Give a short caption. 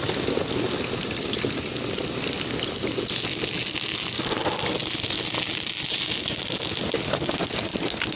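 Food cooking on a wood-burning tent stove.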